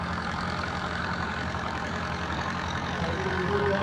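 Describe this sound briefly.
Farm tractor diesel engines idling and running slowly at low revs, a steady, low engine sound.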